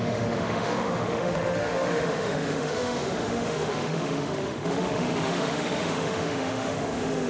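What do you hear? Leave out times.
V8 dirt modified race cars running on a dirt oval, several engines at once, their notes rising and falling as they pass.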